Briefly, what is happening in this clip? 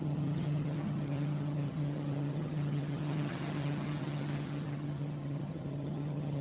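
Produced airship ambience: a steady low rumbling drone with wind rushing over it, swelling into three gusts.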